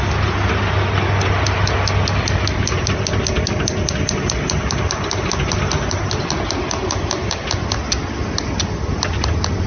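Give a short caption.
A steady low outdoor rumble.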